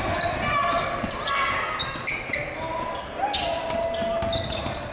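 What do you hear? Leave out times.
A basketball bouncing on a hardwood gym floor as it is dribbled, with sharp repeated knocks and indistinct shouting voices of players and spectators echoing in the gym.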